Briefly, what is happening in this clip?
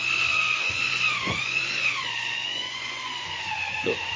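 Cordless drill running under load on a car's roof.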